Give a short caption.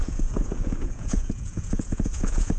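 Mountain bike rattling at speed down a rough, leaf-covered dirt trail: a fast, continuous clatter of the bike jolting over roots and stones, with wind rumble on the microphone.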